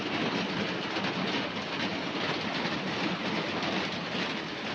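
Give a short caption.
Heavy rain pouring down in a loud, steady, dense hiss of drops splashing on a concrete floor and wall.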